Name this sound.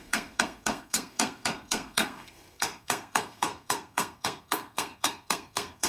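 hammer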